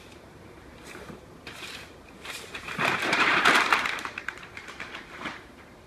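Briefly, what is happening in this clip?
Newsprint rustling and crinkling under gloved hands as it is pressed and rubbed onto a solvent-wet polymer printing plate to blot up the ink, with scattered sharp crackles.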